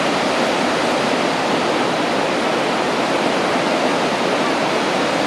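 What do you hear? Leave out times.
Steady wash of sea waves breaking on a beach.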